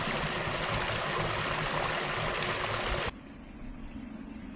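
Small woodland brook splashing over a low mossy step: a steady rush of water that cuts off suddenly about three seconds in.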